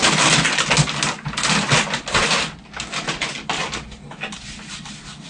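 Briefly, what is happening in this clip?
Nitrile-gloved hands rubbing and pressing a wet, setting fiberglass-type cast sock against the leg to mold it.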